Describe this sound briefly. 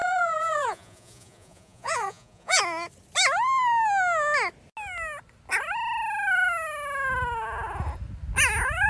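A dog howling and whining in a long run of drawn-out calls, each sliding down in pitch or rising and falling, with short breaks between them.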